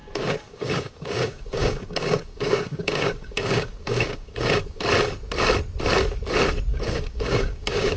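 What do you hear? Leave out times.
Countertop blender running, chopping chunky salsa vegetables in a little broth.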